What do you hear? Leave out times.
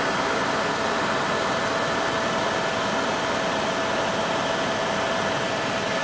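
Helicopter cabin noise in flight: a steady rush of engine, rotor and air, with a few faint steady whining tones held through it.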